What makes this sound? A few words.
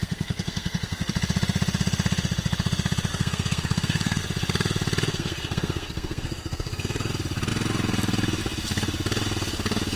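ATV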